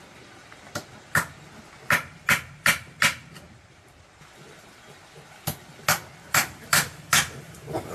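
Repeated sharp hand-tool strikes in two runs, six and then five, at about two and a half blows a second, followed by softer scuffling.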